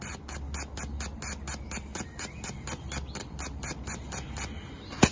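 A petrol fuel injector pulsed open and shut by hand from a 12 V battery while aerosol carburettor cleaner is forced through it: a rapid, even run of short clicking spray bursts, about five a second, as the injector is cleaned. The bursts stop a little before the end, followed by one louder single click.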